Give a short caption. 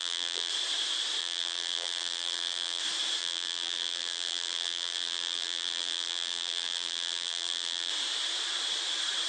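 Steady hiss with a constant high-pitched whine, unchanging in level, and no meowing.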